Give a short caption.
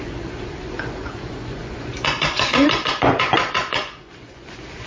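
A quick run of about ten sharp clicks. After a brief break, a food processor's motor starts and runs with a steady whir.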